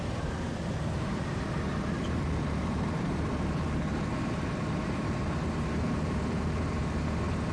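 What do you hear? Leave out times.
Single-engine light aircraft's engine and propeller running steadily in cruise flight, a loud constant low drone heard inside the cabin.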